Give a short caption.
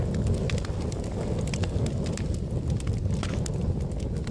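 Fire crackling: a steady low rush of burning with irregular sharp pops and snaps.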